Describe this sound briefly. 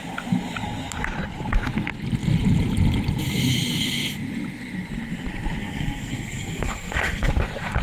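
Scuba diver breathing through a regulator underwater.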